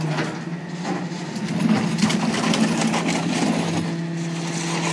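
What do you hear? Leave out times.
Rear-loader garbage truck working at the curb: its engine runs steadily to drive the hydraulics, its pitch dipping briefly several times, while wheeled carts are tipped into the hopper and the packer works.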